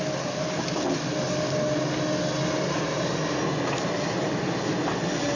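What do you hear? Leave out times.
JCB JS200 LC excavator's diesel engine and hydraulics running steadily under load with a steady whine, as the log grapple works.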